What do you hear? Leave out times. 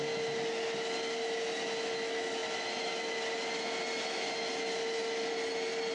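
Long-reach 'giraffe' drywall sander running continuously with its dust extraction: a loud, steady motor hum with a higher whine that wavers slightly in pitch as the sanding head is worked over the wall.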